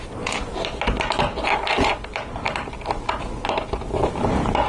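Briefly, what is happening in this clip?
Plastic LEGO Technic parts clicking and clattering as pins are pressed into beams and pieces are fitted together by hand: many short, irregular clicks with a few louder clusters.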